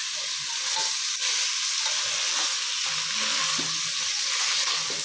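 Mixed vegetables frying in oil and masala in a pressure cooker, a steady sizzle, while a spatula stirs them with soft scraping against the pot. This is the sauté stage where the vegetables are roasted in the spices before rice and water go in.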